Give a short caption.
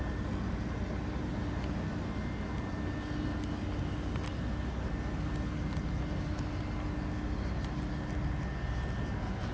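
Steady low drone of ferry engines running in the harbour.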